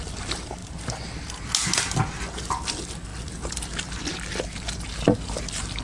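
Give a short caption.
Wet squelching and smearing of hands rubbing chili-garlic paste into whole raw fish, with scattered sharp clicks and crackles.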